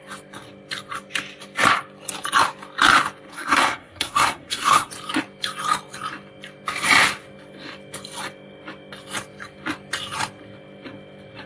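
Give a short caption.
Freezer frost being bitten and chewed close to the microphone: an irregular run of crisp crunches with a couple of short pauses, over a faint steady hum.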